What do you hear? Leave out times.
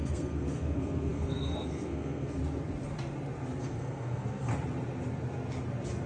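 Elevator car travelling between floors: a steady low rumble and hum from the ride.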